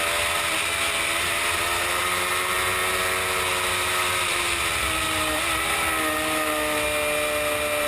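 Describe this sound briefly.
Honda CBR600RR's inline-four engine running hard on track. The revs climb and fall with the throttle, and the pitch steps sharply at gear changes several times. Steady wind rush runs underneath from the bike's speed.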